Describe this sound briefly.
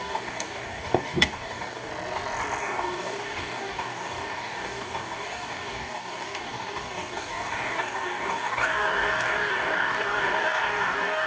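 KitchenAid Classic stand mixer running, its flat beater mixing pound cake batter in the steel bowl, with a steady motor whine.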